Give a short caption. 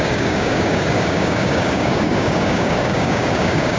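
Shallow river rapids rushing steadily over a stony bed.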